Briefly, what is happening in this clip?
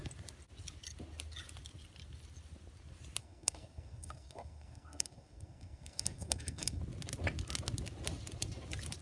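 Campfire of dry spruce twigs and birch bark crackling.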